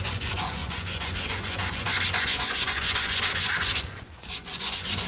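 Folded 320-grit wet sandpaper rubbed by hand over primered truck-cab sheet metal: a quick back-and-forth rasping that changes direction, louder in the middle and dropping off briefly about four seconds in.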